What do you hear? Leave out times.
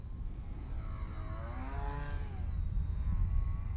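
Model aerobatic plane (Zivko Edge) motor and propeller during 3D flying, the note rising and falling as the throttle changes.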